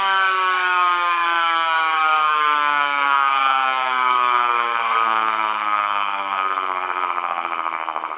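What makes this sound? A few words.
siren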